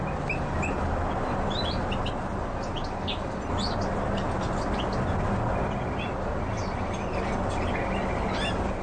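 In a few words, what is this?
sparrow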